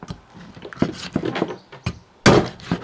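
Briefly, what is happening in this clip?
A string of irregular knocks and thuds on wood.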